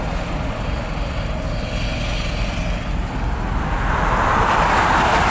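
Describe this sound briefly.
Road traffic: a steady low rumble.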